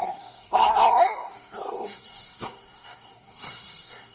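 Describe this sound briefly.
An Indian Spitz barking.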